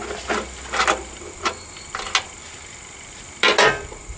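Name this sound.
hand tools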